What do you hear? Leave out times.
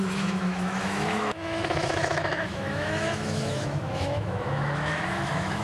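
Drift cars' engines revving up and down again and again, with tyres squealing and screeching as the cars slide sideways through the bends.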